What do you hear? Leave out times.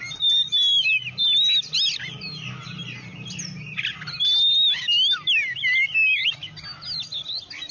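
Oriental magpie-robin singing: quick, varied whistled phrases that rise and fall in pitch, in bursts with short pauses, mixed with sharp clicking notes.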